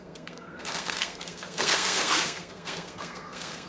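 Plastic food packaging crinkling and rustling as it is handled and set down, with a louder burst of rustling about two seconds in.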